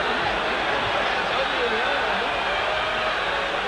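Steady crowd noise from a large football stadium crowd, with faint voices in it.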